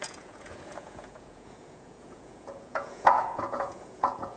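LED shoebox parking lot light housing knocking and clattering against its pole-top mounting bracket as it is slid on and seated, with a few light clicks first and a cluster of knocks about three seconds in.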